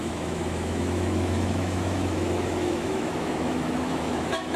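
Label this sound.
bus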